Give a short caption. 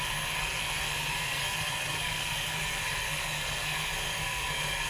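Steady jet engine and rushing air noise inside a fighter jet's cockpit in flight, unchanging throughout.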